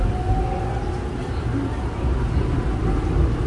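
Seoul Line 5 subway train running between stations, heard from inside the car: a steady low rumble with a faint whine that rises slightly in pitch early on.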